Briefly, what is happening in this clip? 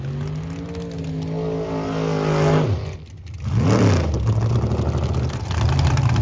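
A gasser drag car's engine.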